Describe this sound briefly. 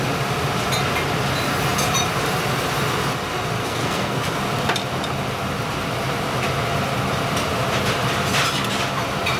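A row of commercial gas burners running under earthenware soup bowls, making a loud, steady rushing noise with a low hum underneath. Scattered clinks of dishes and utensils come through it.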